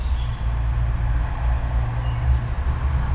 all the mornings of the ... - jul 5 2013 friday 07:09
5 July 2013, 07:09